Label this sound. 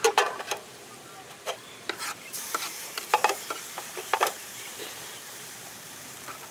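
pouring water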